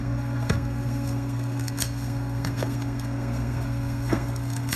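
Metal squeeze-handle portion scoop clicking sharply as its lever sweeps out scoops of tuna, three loud clicks and a few fainter ones, over a steady low hum.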